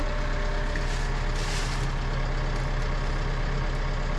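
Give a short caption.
Massey Ferguson 2850M compact tractor's diesel engine idling steadily, heard from inside the closed cab as a low, even hum. The cab is very quiet at idle, in the low 50s dB at the steering wheel.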